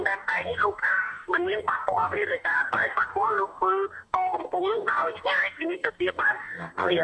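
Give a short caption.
Continuous speech that sounds thin and cut off at the top, as over a telephone line.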